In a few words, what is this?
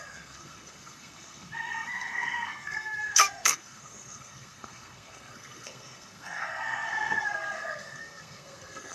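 rooster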